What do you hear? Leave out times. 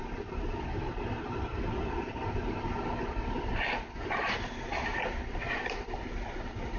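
Etching solution sloshing faintly in a plastic tray as the tray is rocked to agitate a copper circuit board.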